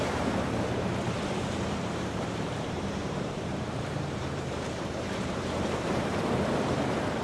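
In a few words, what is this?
ocean waves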